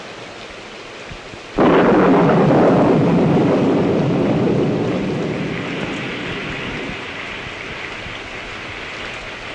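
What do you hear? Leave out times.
Steady rain.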